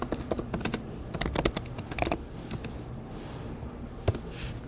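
Typing on a computer keyboard: a quick run of key clicks in the first two and a half seconds, then a few scattered keystrokes and one sharper click a little after four seconds.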